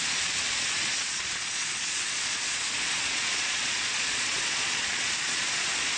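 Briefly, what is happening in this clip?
Automatic lotion pump assembly machine running, with its vibratory bowl feeders and pneumatic stations: a steady, dense hiss over a low, even hum.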